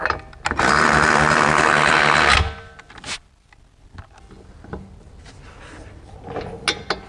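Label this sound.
electric ratchet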